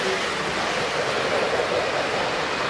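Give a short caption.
O-gauge three-rail model trains rolling past close by, a steady rumble and clatter of wheels on the metal track.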